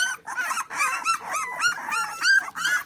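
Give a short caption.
A litter of two-and-a-half-week-old puppies whining and squealing, several pups at once, in constant overlapping high-pitched squeaks.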